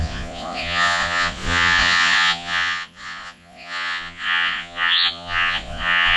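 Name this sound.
animal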